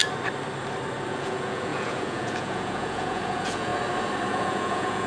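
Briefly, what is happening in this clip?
MS 1500 vertical spindle grinder's hydraulic table drive running steadily, a constant mechanical drone.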